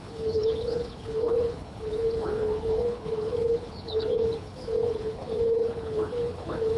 Садовая ул., корпус, Совхоза Сафоновский, Московская обл., Россия - swamp pond
You can hear birds singing, frogs croaking and the sounds of other living creatures in the swamp pond.
Центральный федеральный округ, Россия, 30 May 2020